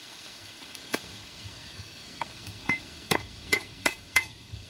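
Heavy cleaver chopping herbs on a round wooden chopping block, about eight uneven knocks that come faster and louder toward the end. The hardest strokes leave a brief metallic ring from the blade.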